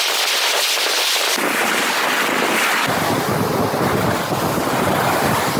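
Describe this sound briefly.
Ocean surf washing onto a beach, a steady rush of waves.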